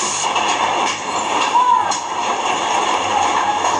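Heavy hailstorm: hail and rain pouring down in a steady, dense roar.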